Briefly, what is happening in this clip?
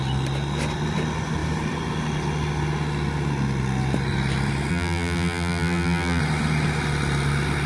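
Kubota M6040SU tractor's diesel engine working under load through a flooded paddy, its note rising and falling, growing steadily louder as the tractor comes closer.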